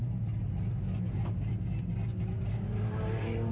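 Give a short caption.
LS V8 engine of a Nissan S14 drift car running at low, steady revs.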